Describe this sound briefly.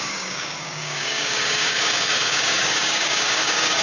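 Festool TS55 plunge tracksaw cutting solid cherry along its guide rail, levelling the top of a bench base. The motor's pitch sags and recovers under load through the cut.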